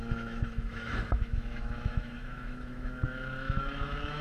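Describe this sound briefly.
Race car engines lapping the track. The engine note wavers.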